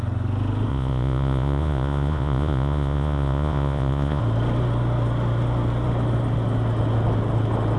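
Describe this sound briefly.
Quad bike engine running steadily at a constant pitch.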